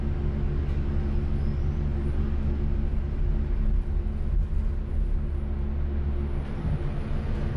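Midstate hydraulic elevator car's door sliding shut over a steady low machine hum. The hum's deepest part shifts about six and a half seconds in.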